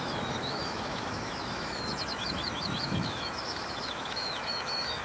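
Small birds singing continuously, a rapid run of high chirps and trills, over a steady low rumble from the Boeing 737-33A's jet engines as it rolls out on the runway after touchdown.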